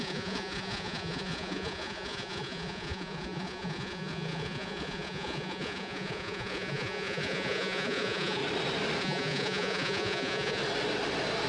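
PKP Intercity passenger coaches rolling past as the train pulls away from a station stop: a steady rumble of wheels on rail that swells about seven and a half seconds in and eases slightly near the end.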